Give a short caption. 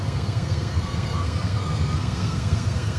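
Simulated Airbus A320 engines spooling up with the thrust levers set to 50% N1 for takeoff. A steady low rumble runs under a thin whine that rises slowly in pitch as the engines accelerate toward stable thrust.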